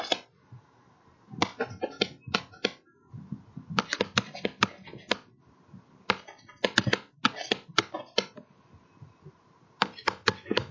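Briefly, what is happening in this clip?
Stylus tapping and clicking against a tablet screen during handwriting, in five bursts of quick taps with short pauses between them.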